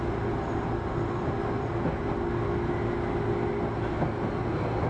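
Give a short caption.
Osaka Metro 25 series subway train running through a tunnel, a steady rumble with a low hum.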